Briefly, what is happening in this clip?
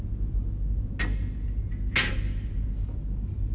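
Laboratory glassware clinking as flasks and test tubes are handled and set down on the bench.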